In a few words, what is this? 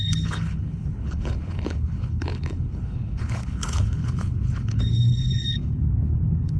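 pinpointer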